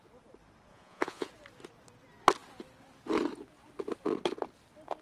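Lidded plastic food box being handled on concrete: a string of sharp plastic clicks and knocks, the loudest about two and a half seconds in, with a brief rattle of dry cat kibble soon after.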